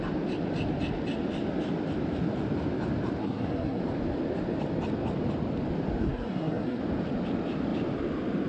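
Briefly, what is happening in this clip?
Steady rush of a river flowing over stones, holding an even level.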